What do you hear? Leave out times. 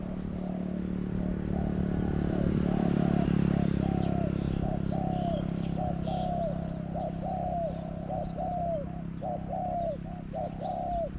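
Spotted dove cooing in a long, steady run of repeated notes.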